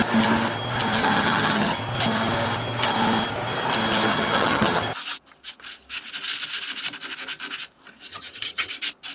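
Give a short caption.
A power sander runs against the inside of a lime-wood (linden) bowl with a steady hum and rasp.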